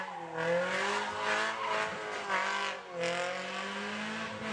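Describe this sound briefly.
Rally cars at racing speed on a tarmac stage, their engines revving high and dropping over and over through gear changes and throttle lifts, with tyres squealing.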